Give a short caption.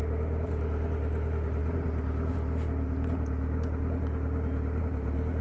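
Motorcycle engine idling steadily, with no revving.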